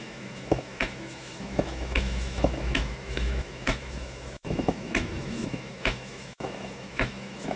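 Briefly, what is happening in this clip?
Diamond painting drill pen clicking as square resin drills are picked up and pressed onto the adhesive canvas.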